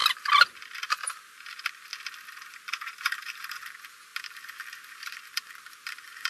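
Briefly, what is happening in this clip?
Screwdriver and plastic shower-valve cartridge clicking and scraping together as the cartridge is seated in the valve body.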